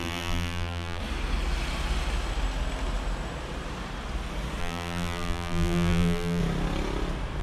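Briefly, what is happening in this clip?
Road traffic: cars driving past close by, engine and tyre noise swelling as each one passes, over a steady low rumble.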